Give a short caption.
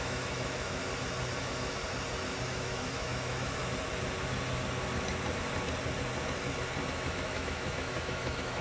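Flsun i3 3D printer running a print: a steady whir of its cooling fans with the hum and whine of its stepper motors, the low hum coming and going as the print head moves.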